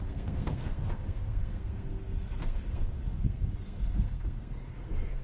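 Low, steady engine and road rumble heard inside a moving camper RV's cab, with a few sharp knocks from the cabin.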